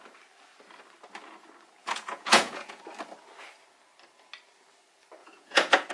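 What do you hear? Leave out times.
Plastic clicks, knocks and clatter from hands working on an HP PSC 1315 all-in-one printer's casing.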